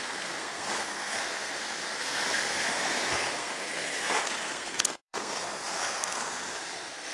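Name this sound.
lake waves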